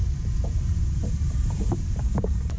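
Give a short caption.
Wind buffeting the microphone on a kayak out on the water, a loud low rumble, with scattered sharp knocks and taps throughout.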